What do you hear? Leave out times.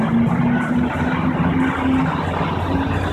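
An engine's steady low hum with a slightly wavering pitch.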